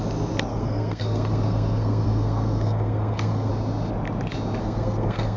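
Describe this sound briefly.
South Western Railway Class 450 electric multiple unit moving slowly out of the station: a steady low hum under a continuous rumble.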